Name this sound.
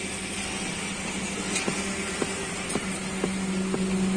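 hammer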